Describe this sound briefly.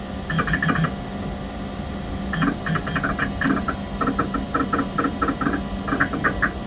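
A 1980s Sanyo 8086 PC's 20 MB hard disk drive chattering as its heads seek while MS-DOS loads.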